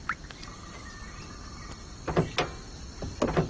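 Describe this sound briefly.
Jungle ambience.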